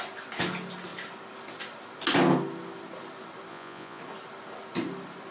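Three hollow knocks from a baby banging about in a bathtub, the loudest about two seconds in, each with a short ring.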